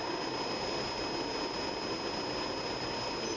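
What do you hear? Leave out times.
A steady, loud rushing noise with faint thin high whines on top, like an air blower or fan motor running.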